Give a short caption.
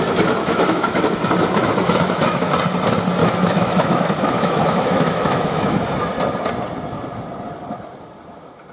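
LBSC A1 Terrier 0-6-0 tank engine hauling a train of coaches past.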